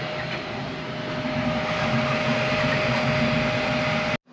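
Qidi Q1 Pro 3D printer running a print: a steady whir with a constant whine from its motors and fans. It cuts off abruptly near the end.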